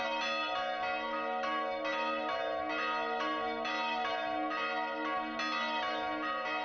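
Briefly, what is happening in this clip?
Full peal of several church bells swinging in a wooden bell frame, heard close up in the belfry: overlapping strokes at a steady pace, each ringing on over the next.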